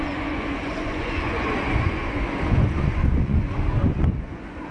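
Boeing 767 jet engines running as the airliner rolls out on the runway after landing: a steady rush with a low hum. Strong wind buffets the microphone in loud gusts about halfway through, easing near the end.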